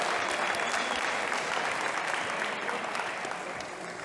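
Crowd applauding, the clapping gradually dying away.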